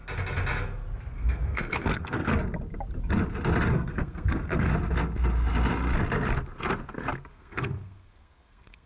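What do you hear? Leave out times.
Wire crab trap being handled and dropped into the water, heard from a GoPro inside the trap: rushing water noise, knocks and rattles of the trap's wire as it goes in and sinks.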